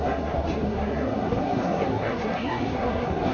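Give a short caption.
REM automated light-metro train running along an elevated track, a steady rumble of wheels and traction motors from inside the car.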